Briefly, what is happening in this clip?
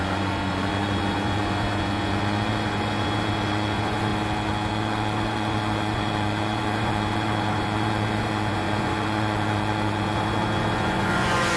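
Small two-stroke engine of a VéloSolex moped running steadily at speed.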